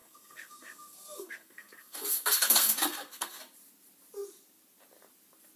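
Felt-tip marker scratching on paper over a clipboard: a loud burst of rapid back-and-forth strokes lasting about a second, near the middle, with fainter single strokes and taps around it.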